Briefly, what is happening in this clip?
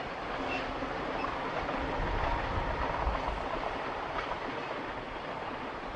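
Long freight train of container wagons rolling steadily along the rails through a wide curve.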